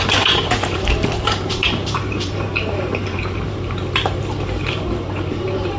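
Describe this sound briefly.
A person chewing a mouthful of burger, with scattered small clicks and crinkles from the aluminium foil wrap.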